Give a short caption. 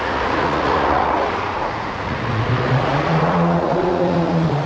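Car engines on a busy street as cars drive past and accelerate, the engine pitch rising and falling several times over steady traffic noise.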